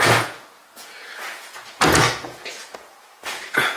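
An interior wooden door being handled and opened: three short bumps and scrapes with a few sharp clicks.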